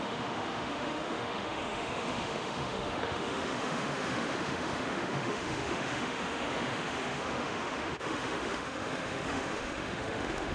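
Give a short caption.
River water rushing past in a steady, even noise that does not break or change.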